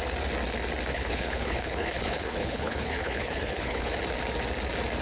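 Ground beef and sausage frying in a pan, a steady low sizzle.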